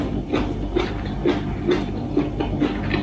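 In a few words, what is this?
chewing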